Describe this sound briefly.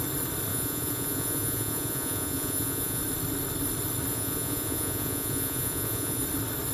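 Gas hob burner running on a steady flame: an even rushing hiss with a low rumble.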